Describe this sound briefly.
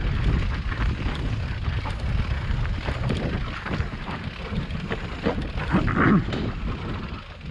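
Mountain bike running fast down a rough dirt singletrack: tyres rumbling over dirt and roots and the bike rattling over bumps, under heavy wind buffeting on the camera microphone.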